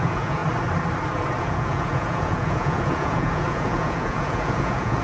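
Automatic car wash working over the car, heard from inside the cabin: a steady, even rushing roar with a low hum beneath it.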